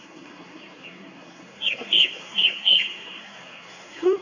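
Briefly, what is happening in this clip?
Himalayan shrike-babbler (red-winged shrike-babbler) singing its loud hill call.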